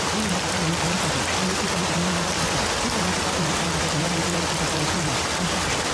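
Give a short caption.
Steady rain falling on a surface.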